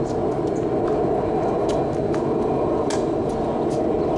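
A steady low drone throughout, with sharp knocks scattered over it from the tennis ball being struck by rackets and bouncing on the hard court, the loudest about one and a half and three seconds in.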